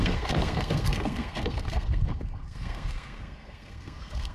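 Water splashing and sloshing at the side of a fishing kayak as a hooked fish is hauled up by hand, with wind buffeting the microphone. The splashing is busiest in the first three seconds and eases off near the end.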